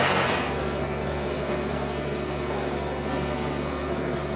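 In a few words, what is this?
ferry engine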